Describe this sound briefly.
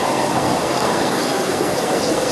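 Shallow seawater washing steadily around the feet.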